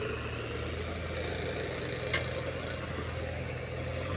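Diesel tractor engine running steadily while hauling a heavy trolley load of sugarcane. One sharp click sounds a little past halfway through.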